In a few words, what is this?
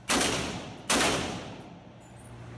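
gunshot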